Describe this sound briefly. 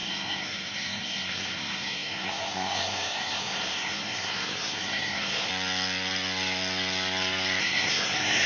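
Two-stroke engine of a backpack power sprayer running steadily at constant speed, with a hiss above the engine note, growing steadily louder as the sprayer comes nearer.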